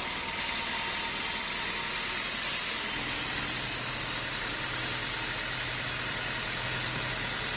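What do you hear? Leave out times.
Band sawmill running steadily, its blade sawing through a large log with an even, unbroken machine noise.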